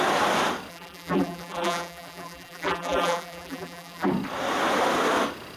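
Grandi Groom carpet rake dragged through carpet pile in repeated raspy swishing strokes, with three sharp taps, each just before a stroke, the longest stroke near the end.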